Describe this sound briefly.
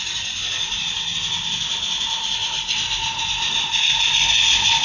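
Märklin BR 89 gas-fired live-steam model locomotive running with its train: a fast, fine mechanical rattle with hiss over a steady high tone.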